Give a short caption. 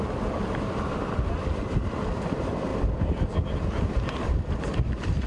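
Wind buffeting the microphone and road rumble from a vehicle driving at speed, a loud, unsteady rush heaviest in the low end.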